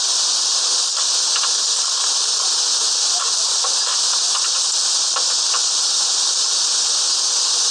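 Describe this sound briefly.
Hawfinch husking sunflower seeds on a feeder tray: scattered sharp clicks and taps of its heavy beak cracking seeds and pecking at the shells, over a steady high hiss.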